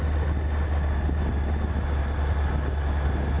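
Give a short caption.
Steady engine hum of motor vehicles in a bicycle race convoy.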